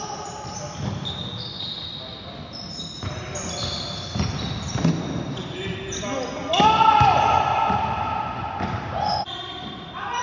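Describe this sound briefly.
Basketball game on a hardwood gym floor: the ball bouncing as it is dribbled, sneakers squeaking in short high chirps, and players shouting. The sound echoes as in a large hall.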